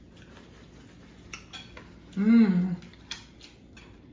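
Cutlery clinking against a dish a few times during a meal of spaghetti, with one short hummed 'mm' from a voice about two and a half seconds in.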